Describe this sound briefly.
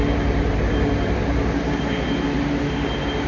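Diesel train engine running with a steady low rumble.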